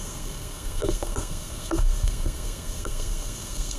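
Four sharp, irregularly spaced clicks or light knocks over a low handling rumble, the kind made by steps and small objects knocking in an empty room.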